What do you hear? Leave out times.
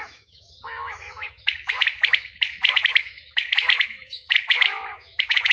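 Female quail calling.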